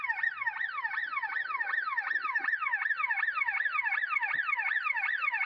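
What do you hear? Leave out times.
Emergency-alert siren sound.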